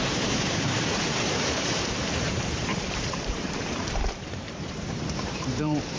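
Waves surging and washing over rocks, with white water churning. The rush is strongest for the first four seconds, drops off suddenly, then builds again.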